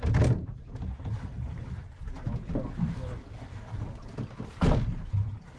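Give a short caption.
Sounds aboard a small boat at sea: wind on the microphone and water against the hull, with irregular knocks and thumps of gear and footing as the angler works a tangled line at the stern.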